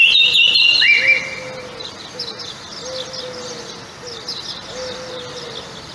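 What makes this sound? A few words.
birds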